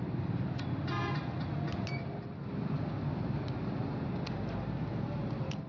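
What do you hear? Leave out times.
Busy street traffic noise.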